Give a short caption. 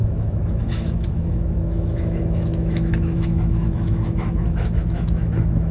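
Dogs panting, with scattered light clicks, over a steady low mechanical hum.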